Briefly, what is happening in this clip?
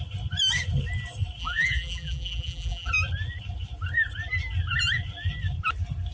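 Newborn kitten mewing.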